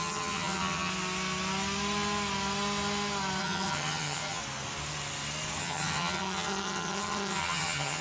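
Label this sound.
chainsaw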